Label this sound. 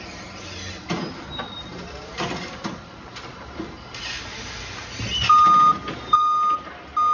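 forklift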